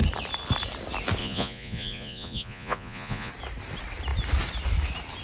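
Footsteps on a woodland path, with a few sharp snaps and crunches from twigs and leaf litter underfoot in the first half. Faint birdsong chirps about one and a half seconds in.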